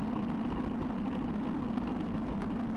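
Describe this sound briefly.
Wind rushing over a bike-mounted action camera's microphone while riding a road bike, mixed with tyre-on-road noise: a steady, loud rumble.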